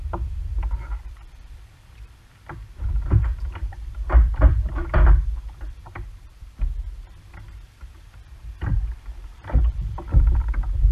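Irregular knocks and clatter of fishing gear being handled on a plastic sit-on-top kayak, over a low steady rumble.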